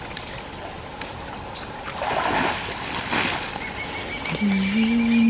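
Wet cast net hauled out of a creek, with splashing and sloshing water and a sharp knock a little past halfway, over a steady high insect drone. Near the end a rising buzzing tone and a low, drawn-out steady tone come in.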